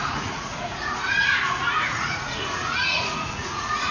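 Young children's high voices chattering and calling out as they play.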